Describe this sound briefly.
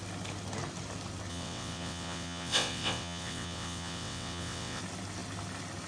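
Chicken pieces simmering in water in an aluminium pot, with a steady bubbling hiss.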